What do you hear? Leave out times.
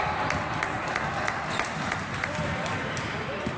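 Echoing din of an indoor volleyball hall: many voices, with short high whistles several times.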